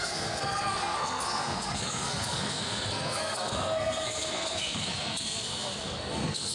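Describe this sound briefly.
Indoor basketball game: a ball bouncing on the wooden court amid players' and spectators' shouting, echoing in the gym.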